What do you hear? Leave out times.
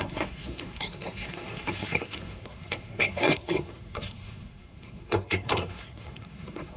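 Scattered plastic clicks and knocks from gloved hands working at the back of a Honda CR-V headlight housing.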